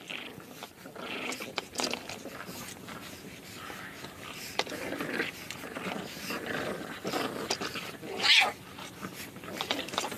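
A pet dog making sounds, with one short, loud sharp sound about eight and a half seconds in.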